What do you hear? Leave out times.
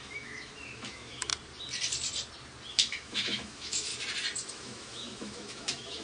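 Great tits fluttering on and off a wire seed feeder.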